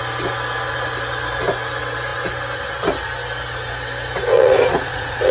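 Belt-driven wood lathe running with a steady hum and faint ticking. Near the end a turned wooden molinillo is pressed by hand against a small wheel spinning on the spindle, making a loud grinding buzz twice, first briefly and then for longer.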